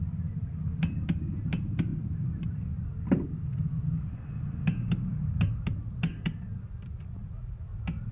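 A dozen or so sharp, irregular metallic clicks from a click-type torque wrench being ratcheted on a Hyundai Eon's connecting-rod cap bolts, which are being torqued to 20 lb-ft, over a low steady background hum.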